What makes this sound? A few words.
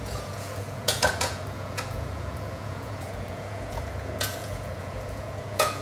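wok utensils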